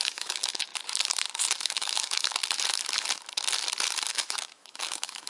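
Clear plastic packaging bag crinkling steadily as it is handled, with a brief lull about four and a half seconds in.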